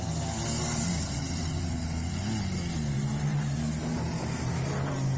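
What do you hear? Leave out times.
Several banger racing cars' engines running hard together, loud and continuous, their pitch rising and falling as the drivers accelerate and lift.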